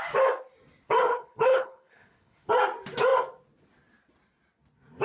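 Pet dog barking repeatedly, about seven sharp barks mostly in pairs half a second apart, with a pause of over a second before the last one. The dog is worked up, and the children take it as the dog being ready to attack them.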